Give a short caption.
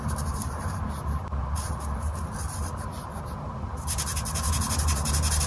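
Brush-nib art marker stroking across paper.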